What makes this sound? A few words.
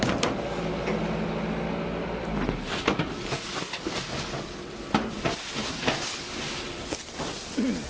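cargo loading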